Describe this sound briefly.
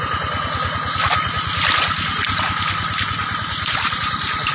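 Small engine running steadily at an even speed, with a steady high whine over it, while water trickles.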